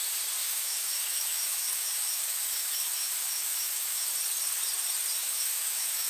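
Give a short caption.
Insects calling steadily: a continuous high-pitched drone under rows of rapid, evenly pulsed chirping that breaks off briefly now and then.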